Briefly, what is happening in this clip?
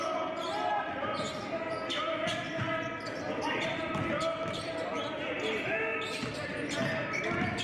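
A basketball dribbled and bouncing on a hardwood court, with players' and bench voices calling out, all echoing in a large gym.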